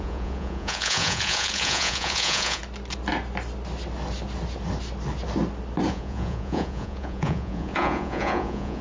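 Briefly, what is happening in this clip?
Kitchen handling sounds: a series of clicks and knocks as jars, containers and utensils are picked up and set down.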